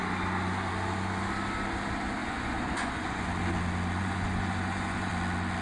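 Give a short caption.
Hitachi 160 wheeled excavator's diesel engine running under changing load as it digs and swings, its steady hum falling away and returning several times.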